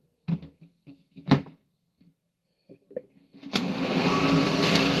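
A few clunks of the blender jar being handled on its base, then the countertop blender's motor running at full speed, grinding chopped cassava root with water, for about a second and a half before it cuts off suddenly.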